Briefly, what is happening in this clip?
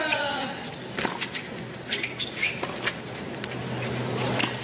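Tennis rally on a hard court: sharp knocks of racket strokes and ball bounces trading back and forth, with short sneaker squeaks on the court surface.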